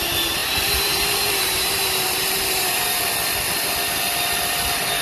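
Chainsaw running steadily, a constant motor drone with no break, while wind rumbles on the microphone.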